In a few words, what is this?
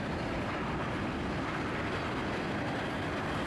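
freight train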